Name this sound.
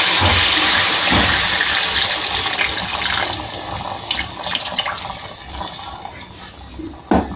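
pouring water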